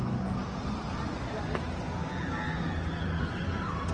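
Indistinct voices over a steady low rumble and hiss.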